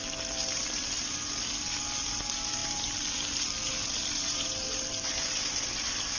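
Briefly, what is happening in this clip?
Flour-dredged fish frying in a pan of hot oil, a steady sizzle throughout.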